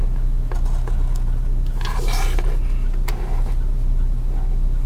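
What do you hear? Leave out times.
Mechanical pencil scratching on paper in a few short strokes as lines are darkened in along a plastic drafting triangle, over a steady low hum.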